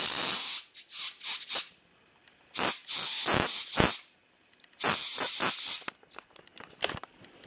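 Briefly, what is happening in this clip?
High-voltage plasma arc from an Optima KM-12 CRT monitor's flyback transformer (LOPT), burning at the picture tube's anode cap: a steady, high sizzling hiss with brief breaks.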